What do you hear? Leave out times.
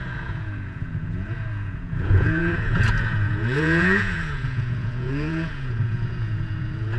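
Turbocharged Polaris Pro RMK snowmobile's two-stroke engine, throttled up and down again and again as it is ridden through deep snow among tight trees.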